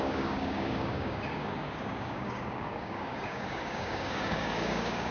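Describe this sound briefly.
Road traffic: vehicle engines running and passing over a steady road noise.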